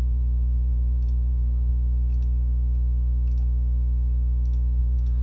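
Steady electrical mains hum with a ladder of overtones, loud under everything. A few faint computer-mouse clicks sound about a second apart over it.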